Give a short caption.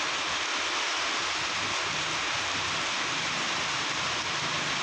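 Heavy tropical rain pouring onto paving blocks and puddles, a steady, even hiss of splashing. A low rumble of passing road traffic comes and goes under it a few times.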